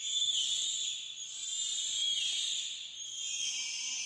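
Bonobos squealing and shrieking at a very high pitch while they wrestle, a continuous shrill chorus that wavers in pitch throughout.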